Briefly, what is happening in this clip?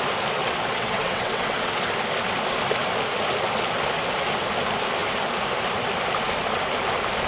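Rain-swollen woodland stream rushing over rocks and small cascades: a steady, full rush of water high after several days of rain.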